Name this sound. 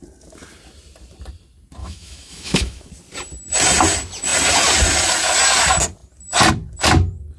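cordless driver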